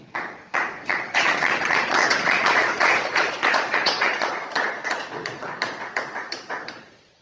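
Audience applauding. The clapping starts about half a second in, is loudest around the middle and dies away near the end.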